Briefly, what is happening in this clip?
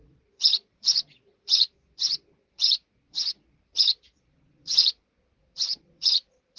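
Sparrow nestlings calling in a nest.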